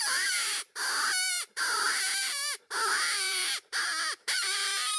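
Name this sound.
predator call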